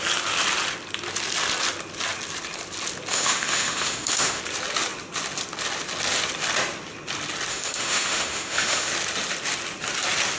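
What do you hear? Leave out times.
Plastic protective wrapping crinkling and rustling as ceiling fan blades are pulled from their cardboard box and unwrapped, with a few sharp knocks of handling.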